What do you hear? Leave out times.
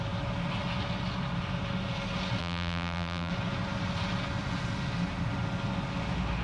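John Deere 9550 combine running steadily while harvesting corn, with the tractor pulling the grain cart alongside: a continuous diesel engine and machinery drone with a faint steady whine.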